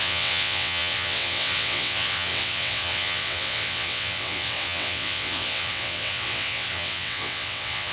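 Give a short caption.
Sauce sizzling and bubbling in a hot wok, just poured over sautéed garlic and chili, with a spatula stirring it now and then.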